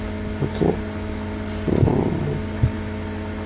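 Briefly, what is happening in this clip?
Steady electrical mains hum picked up by the recording microphone, with a few short clicks scattered through it.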